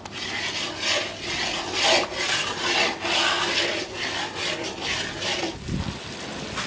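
Long-handled metal spatula scraping and stirring thick masala paste in an iron kadai, in repeated rasping strokes about twice a second. The scraping stops about six seconds in, followed by a single low thump.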